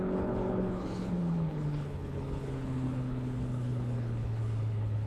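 A boat motor running under way. Its pitch steps down a little under two seconds in and then slides slowly lower.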